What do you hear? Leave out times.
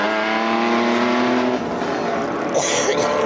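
Race car engines on a gravel hill climb, accelerating hard and revving up and dropping back again and again through gear changes, from several cars in turn, one of them a winged open-wheel buggy.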